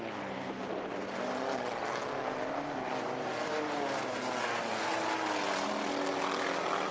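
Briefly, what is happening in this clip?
Several four-cylinder bomber-class race cars running together on a dirt track, their engine notes overlapping and rising and falling in pitch as the drivers get on and off the throttle through the turns.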